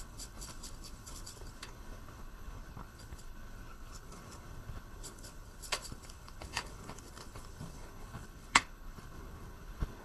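Watercolour brush scrubbing and swirling in the wells of a plastic palette, in scratchy spells with a few sharp clicks, the loudest about eight and a half seconds in.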